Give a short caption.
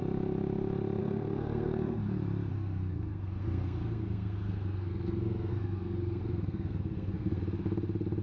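Suzuki GSX-R150's single-cylinder engine running through a WRX GP5 K1 aftermarket full-system exhaust while riding. The engine note rises and falls several times with throttle and gear changes.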